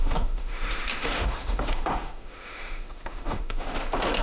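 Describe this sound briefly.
Irregular knocks, clunks and scraping of an aluminium radiator being worked loose and lifted out of a truck's engine bay, rubbing against the surrounding plastic shroud and intake parts.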